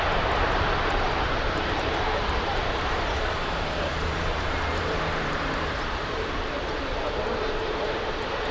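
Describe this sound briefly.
Boeing 787-9 Dreamliner's twin jet engines at takeoff power during the takeoff roll.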